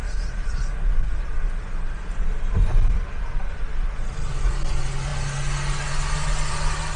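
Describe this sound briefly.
Steady low rumble of a car driving on a city road, engine and tyre noise.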